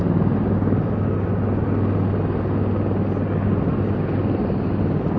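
Helicopter running: a steady, unbroken drone of turbine and rotor noise with a strong low hum.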